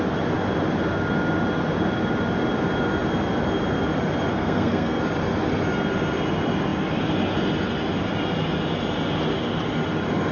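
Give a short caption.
3200 mm copy-paper machine running: a loud, steady machine noise with several high-pitched whine tones held over it.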